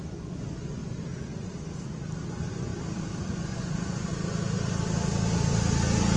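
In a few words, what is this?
traffic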